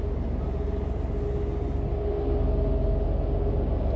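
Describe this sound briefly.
A fishing boat's engines running steadily under way.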